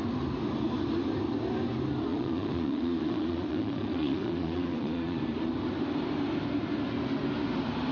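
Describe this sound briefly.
A pack of BriSCA F1 stock cars' V8 engines running steadily at low revs as the cars roll slowly in formation before the race start.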